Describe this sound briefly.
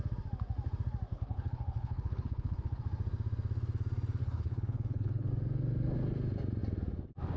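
Motorcycle engine running steadily under the rider as the bike pulls away and rides on.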